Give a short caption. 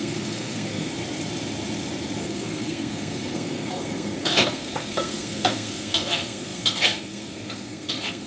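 Sliced mushrooms sizzling steadily in a hot wok while being stir-fried.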